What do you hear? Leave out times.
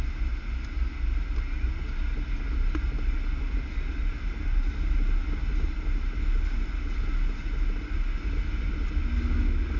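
Vehicle driving down a road, heard from a camera mounted on its hood: a steady low rumble of wind, road and engine noise.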